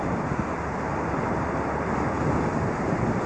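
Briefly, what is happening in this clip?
Car driving at speed.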